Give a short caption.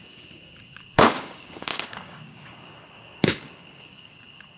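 Imperial Dragon Nitro Express roman candle, a mixed-effect consumer firework, firing its shots.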